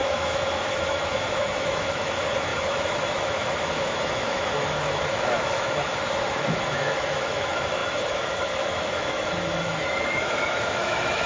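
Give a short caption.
The E-3 Sentry's four TF33 turbofan jet engines heard from inside the cockpit during the takeoff roll.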